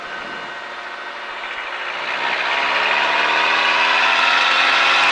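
Mooney single-engine airplane's piston engine and propeller throttling up to full power for the takeoff roll. It grows much louder and rises a little in pitch from about two seconds in, then holds steady.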